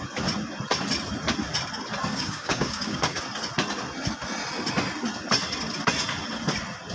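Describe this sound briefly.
Passenger train running, heard from an open coach window: a steady rumble and rush of air with frequent, irregular clicks and clacks of the wheels over rail joints and points.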